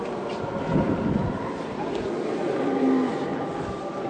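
Murmur of visitors inside a large, echoing church: low voices and movement over a faint steady hum, with a soft thump about a second in.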